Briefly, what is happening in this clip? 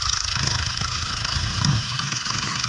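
Fiat 480 tractor's diesel engine running steadily under load as it pulls a seed-drill implement through tilled soil.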